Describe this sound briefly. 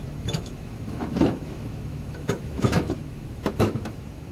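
Hand tools (hammers and a mallet) clinking and knocking against the steel of a toolbox drawer as they are shifted about: about a dozen separate sharp knocks, irregularly spaced, over a steady low hum.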